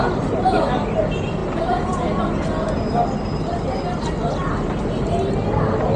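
People talking indistinctly over a steady low background rumble.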